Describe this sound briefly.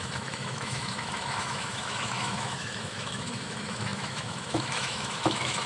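Chicken curry with tomatoes and masala sizzling in a wok while a wooden spatula stirs and scrapes it, with a few sharp knocks of the spatula against the pan. The masala is being bhuna-fried over medium heat as the tomatoes cook down.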